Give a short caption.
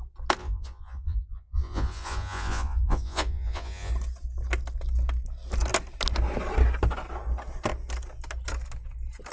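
Plastic screen bezel of an MSI GL63 9SDK laptop being pried and pulled off with a metal pry tool. It gives many sharp clicks as it comes loose, with a few short scratchy stretches of the tool cutting through and the bezel peeling off the double-sided adhesive tape.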